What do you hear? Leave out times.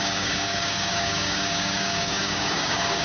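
C.R. Onsrud 122C16C CNC router and its shop equipment running.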